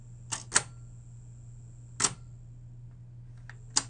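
Pioneer CT-F900 cassette deck's transport mechanism clicking as it is forced into autoplay: four sharp mechanical clicks, a quick pair about half a second in, then single clicks about a second and a half apart. A low steady hum runs underneath.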